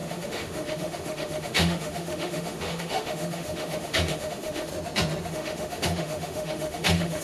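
Stepper motors of a HyperCube CoreXY 3D printer driving the print head around the bed: a steady buzzing hum, broken by four sharp knocks spread through the stretch and a few lighter ticks near the end.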